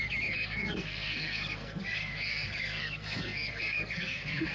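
A large flock of parrots calling and chattering together at dusk, many short shrill calls overlapping without a break, over a faint low hum.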